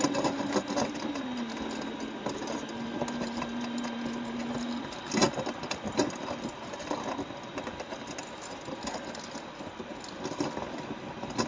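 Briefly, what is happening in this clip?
Underwater sound inside a baited crab trap.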